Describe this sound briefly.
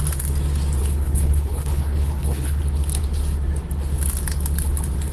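Leopard tortoises biting and tearing sweet potato leaves: irregular crunching bites, over a steady low hum.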